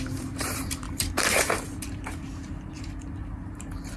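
Plastic treat packet crinkling in a few short bursts as a dog noses at it, loudest about one and a half seconds in, with small scattered clicks afterwards.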